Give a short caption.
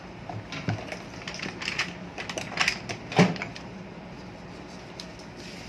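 Irregular clicks and knocks of an electric fan motor with its blade being handled and set down on a workbench.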